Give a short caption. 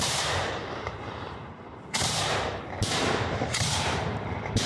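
Aerial fireworks shells firing from racks of mortar tubes, a rapid, irregular series of loud bangs.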